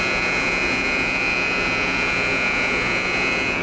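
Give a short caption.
Aluminium stack melter furnace running with a loud, steady rushing noise and a low hum.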